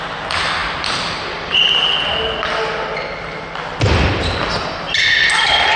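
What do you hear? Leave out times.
Table tennis rally: the celluloid-type ball clicking off rackets and the table in quick exchanges, ringing in a large, mostly empty hall, with a few heavier knocks along the way.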